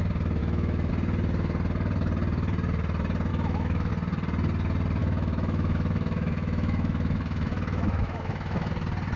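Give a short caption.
Engine of a motorized outrigger boat (bangka) running steadily under way, a constant low drone.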